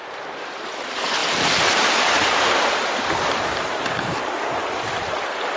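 Small sea wave washing onto the beach: a rush of surf that swells about a second in and slowly ebbs away, with a couple of faint clicks near the middle.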